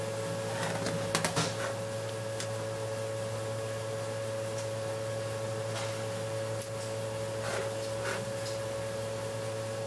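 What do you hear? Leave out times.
Steady machine hum, with a few sharp metallic clinks as parts of an automatic transmission valve body are handled on a steel bench.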